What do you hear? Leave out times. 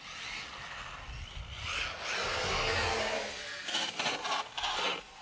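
Battery-powered RC truck running at speed on pavement.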